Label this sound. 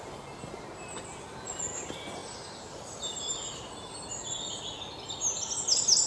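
bird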